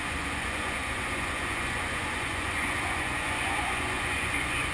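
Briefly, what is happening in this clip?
Motorcycle engines running at low speed on a ferry's enclosed vehicle deck, a steady low rumble.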